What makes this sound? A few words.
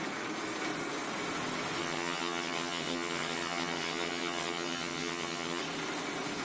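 metal lathe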